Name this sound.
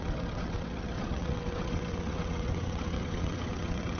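stump grinder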